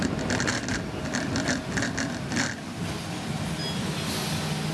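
Bus driving, with steady engine and road noise and a run of rapid rattling clicks, about three a second, through the first half.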